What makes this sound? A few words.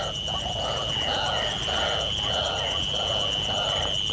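waterhen call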